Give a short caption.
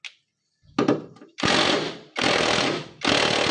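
Cordless impact wrench hammering on the upper mounting nut of a Hyundai Accent's rear shock absorber, in a long run of bursts with short pauses between trigger pulls.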